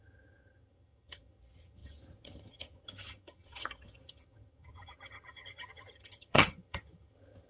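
Designer paper strips being stuck down onto cardstock panels: scattered rustles, scrapes and rubbing as the paper is handled and pressed flat, with one sharp tap about six and a half seconds in.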